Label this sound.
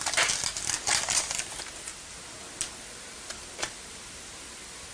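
card pack wrapper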